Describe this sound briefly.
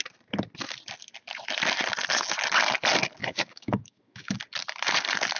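Foil trading-card pack wrappers being torn open and crinkled by hand.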